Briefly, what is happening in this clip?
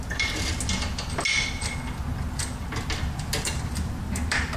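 Motorcycle roller chain and small steel front sprocket clinking as the sprocket is slid onto the countershaft and the chain worked over its teeth: scattered light metallic clicks and taps.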